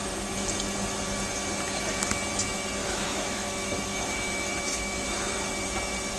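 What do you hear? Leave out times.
A steady hum with a higher, thinner tone over a background hiss, broken by a few faint clicks.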